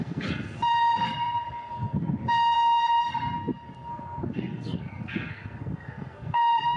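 Steam locomotive whistle (FS Gr 625 steam engine) sounding three blasts of one steady pitch, the middle blast the longest, with the third starting near the end.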